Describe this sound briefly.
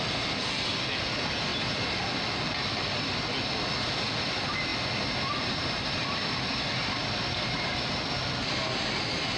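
Steady machine hum of a factory floor with scattered short clicks and knocks.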